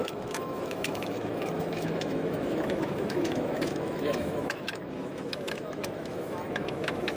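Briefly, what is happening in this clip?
Steady background chatter of a busy hall, with scattered sharp clicks and knocks as a carbon-fibre mid-level spreader is fitted to a flowtech 100 tripod's legs and adjusted.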